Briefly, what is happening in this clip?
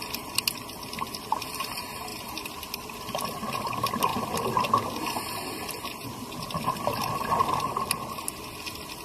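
Underwater sound of a scuba diver breathing, heard through the water.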